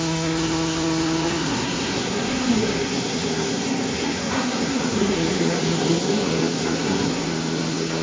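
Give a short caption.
Steady hum of an Excitech nesting CNC router line, with its motors and vacuum pumps running, broken by occasional sharp clicks and knocks from the machine.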